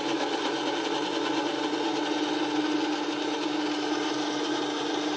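Electric mixer grinder (mixie) with a stainless-steel jar running steadily, its motor humming at one constant pitch as it grinds cooked tomatoes, cashews and whole spices into a fine paste.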